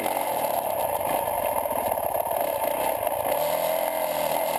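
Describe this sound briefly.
Yamaha YZ450F motocross bike's single-cylinder four-stroke engine running as the bike is ridden along a dirt track. The sound is muffled and steady through a GoPro housing.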